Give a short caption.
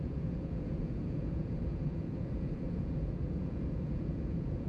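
Airbus A320 cabin noise while the aircraft holds with its engines at idle, heard inside the cabin by the wing: a steady low drone with a constant hum.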